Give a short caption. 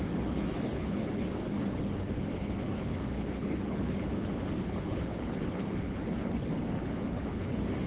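Cabin noise of a Cessna Caravan in cruise flight: the single Pratt & Whitney PT6A turboprop engine and propeller drone steadily, with a thin high whine above, heard from inside the cabin.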